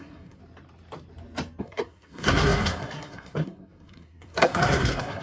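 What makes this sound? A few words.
snowmobile engine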